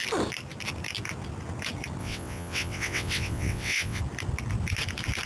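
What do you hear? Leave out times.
Black corrugated plastic split-loom tubing and heavy power cable being handled and worked together by hand: a continuous run of irregular scrapes, crackles and clicks.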